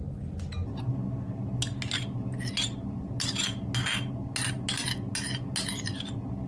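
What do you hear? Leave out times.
Metal spoon clinking and scraping against ceramic bowls while scooping out mayonnaise.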